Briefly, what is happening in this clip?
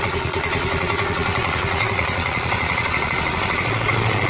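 Yamaha Mio M3 125's single-cylinder scooter engine running steadily at idle just after starting, with the rough noise from the CVT case that the owner sets out to trace.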